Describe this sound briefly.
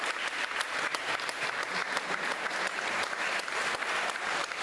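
Audience applauding.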